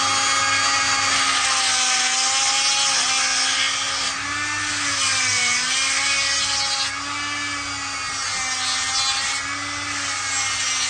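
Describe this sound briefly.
Dremel-type rotary tool with a flexible-shaft handpiece running at high speed as its bit grinds away the old handle of a kitchen knife. The steady whine wavers in pitch as the bit presses in, with stretches of louder grinding.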